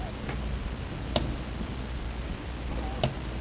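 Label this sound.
computer mouse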